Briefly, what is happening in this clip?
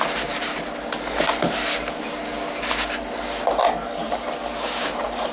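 Hands handling a pen-style e-cigarette battery and fitting its threaded end onto a small charger: irregular rubbing and scraping with several sharp clicks.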